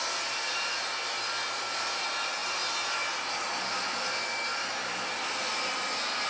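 Benchtop table saw running at full speed and ripping a 2x4 lengthwise into a 2x2: a loud, steady mix of motor whine and the blade cutting through the wood.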